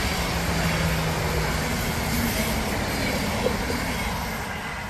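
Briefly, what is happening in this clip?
A train passing along electrified track.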